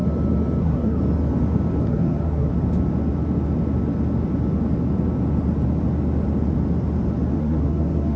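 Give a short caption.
Steady low drone inside the cabin of a Boeing 737-900ER in cruise flight, from its CFM56-7B engines and the airflow, heard from a seat over the wing.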